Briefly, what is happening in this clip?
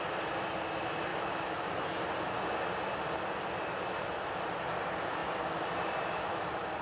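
Jet engines of a Boeing 737-800 (CFM56-7B turbofans) running at low taxi power as the airliner rolls slowly past at close range: a steady whine over a rushing hiss.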